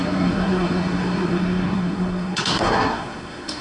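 Steady low electrical hum from equipment in a utility cupboard. It cuts off about three seconds in with a few clicks and a knock, as the cupboard door is shut.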